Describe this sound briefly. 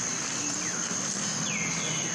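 Insects trilling in one steady high-pitched note, with a few short chirps that slide downward in pitch and scattered faint clicks.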